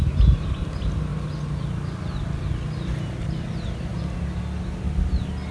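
Outdoor ambience by open water: a steady low rumble with faint short bird chirps over it, and a couple of low bumps right at the start.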